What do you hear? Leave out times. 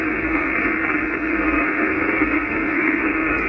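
Steady 80-metre band noise hissing from an Icom IC-746PRO HF transceiver's receiver on lower sideband, with no station transmitting on the frequency.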